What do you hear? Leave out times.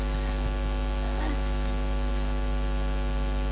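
Steady electrical mains hum with a buzzing row of overtones, unchanging throughout; nothing else stands out.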